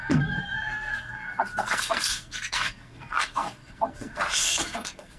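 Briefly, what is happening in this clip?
Chickens calling.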